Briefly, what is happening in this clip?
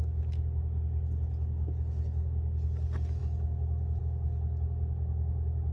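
A steady low machine hum with faint steady overtones, and a few faint clicks and two brief soft hisses in the latter half.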